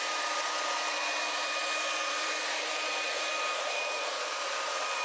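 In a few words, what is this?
hair dryer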